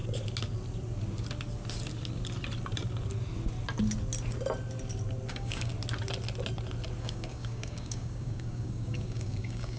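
Scattered small clicks and plastic crackles from soft-drink bottles, caps and thin plastic ice-pop packets being handled, over a steady low hum.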